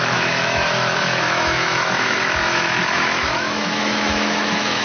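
Electric jigsaw running steadily as it cuts through a wooden board.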